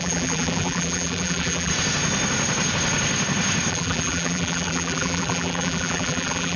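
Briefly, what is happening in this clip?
RAF Boeing CH-47 Chinook tandem-rotor helicopters running on the ground with rotors turning: a steady, loud rotor thrum and turboshaft engine noise with a constant high whine over it.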